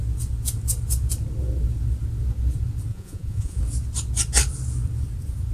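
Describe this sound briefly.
Long fingernails scratching a dry, flaky scalp between locs, lifting dandruff.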